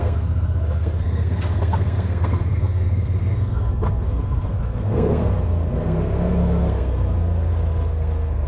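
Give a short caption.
Side-by-side UTV engine running on the trail, its pitch rising and falling with the throttle, with a few sharp knocks along the way.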